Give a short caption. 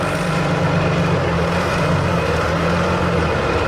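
Modified pulling tractor's engine running hard under load as it drags the weight sled.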